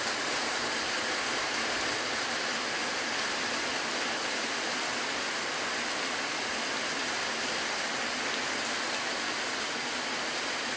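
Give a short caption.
Steady rain falling on a corrugated roof and wet pavement, an even hiss.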